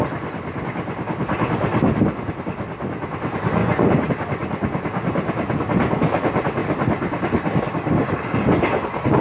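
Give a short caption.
Passenger train running along the track, heard from an open coach door: a steady rumble and wind rush with the wheels clacking irregularly over the rail joints.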